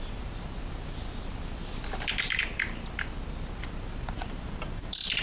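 Young nestlings chirping in a nest inside a bird cage: two bursts of rapid, high chirps, one about two seconds in and a louder one about five seconds in.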